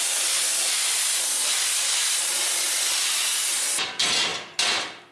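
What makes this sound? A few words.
hammer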